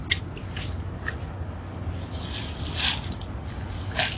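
Wet fishing net being pulled out of the water by hand, with scattered drips and small wet splashes, the loudest about three seconds in, over a low steady rumble.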